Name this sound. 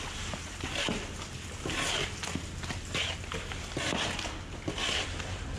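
shovel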